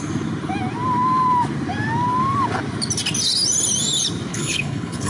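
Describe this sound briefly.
A baby long-tailed macaque crying, a series of short rising-and-falling whimpering calls.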